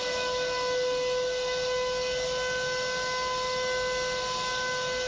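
Vacuum cleaner motor running at full speed with a loud, steady whine.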